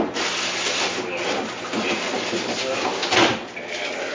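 Kitchen handling noise: someone rummaging at an open refrigerator, with a sharp knock about three and a half seconds in.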